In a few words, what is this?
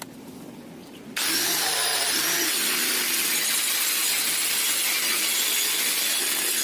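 angle grinder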